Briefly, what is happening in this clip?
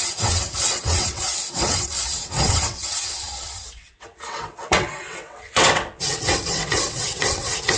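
Hand wire brush scraping rust off a corroded steel sword blade in rapid back-and-forth strokes.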